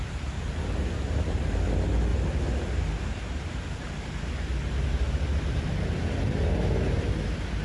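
Outdoor city ambience: a steady low rumble of traffic that swells twice, about two seconds in and again near seven seconds, as vehicles pass.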